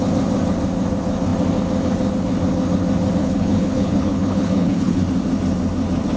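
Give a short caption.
Diesel locomotive engine running steadily, heard from inside the cab as the locomotive moves slowly along the yard.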